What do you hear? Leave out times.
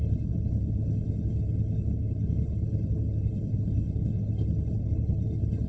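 Steady low rumble of a car heard from inside the cabin, typical of the engine idling.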